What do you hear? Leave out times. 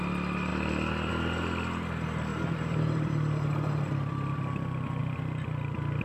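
Small motorcycle engine running while under way, heard from the rider's seat. Its pitch climbs as it picks up speed and drops back, several times over.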